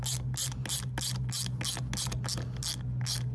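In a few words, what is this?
ratchet wrench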